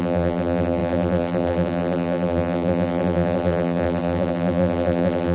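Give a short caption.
Cat 140G road grader's six-cylinder diesel engine running steadily as the machine drives along, heard from inside the cab, with a steady high whine over the engine noise.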